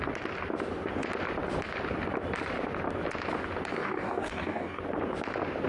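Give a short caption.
Fireworks display.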